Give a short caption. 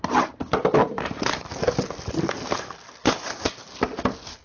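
Hands handling trading-card boxes and foil packs.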